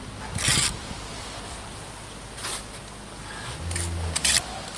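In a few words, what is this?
trowel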